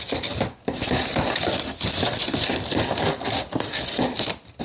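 Cardboard door of a Playmobil advent calendar being pulled open and a clear plastic bag of small parts taken out and handled: irregular crackling and crinkling.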